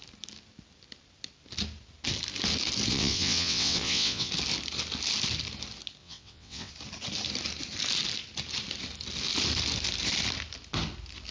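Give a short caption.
Packaging being handled and opened by hand: long stretches of crinkling, rustling and tearing.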